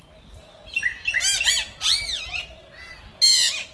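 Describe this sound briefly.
Monkeys calling in quick runs of short, high-pitched squeals and shrieks that slide up and down in pitch, with brief pauses between runs.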